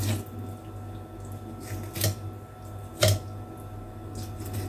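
Knife cutting through raw liver on a plastic cutting board, faint, with four short knocks as the blade meets the board, the loudest about three seconds in.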